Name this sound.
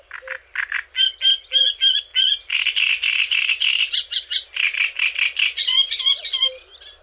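songbird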